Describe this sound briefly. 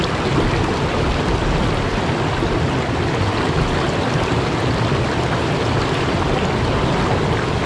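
Mountain stream rushing over boulders in small rapids: a steady, even rush of water.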